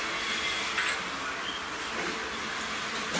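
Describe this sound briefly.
Wooden matches handled to light a tobacco pipe.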